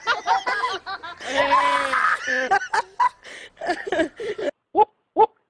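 People laughing hard in quick high-pitched bursts, thinning out to a few short separate laughs near the end.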